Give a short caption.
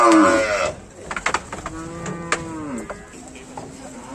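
Cattle mooing several times.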